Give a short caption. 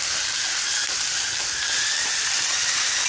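Marinated chicken faintly sizzling on the grate of a small folding metal stove over glowing embers, a steady hiss with two small pops.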